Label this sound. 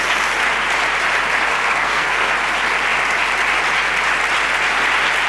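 applause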